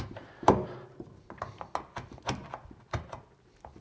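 Small plastic Schwalbe tire levers clicking and knocking against the rim as they pry a mountain bike tire's bead over it, a string of sharp clicks with the loudest about two-thirds of a second in.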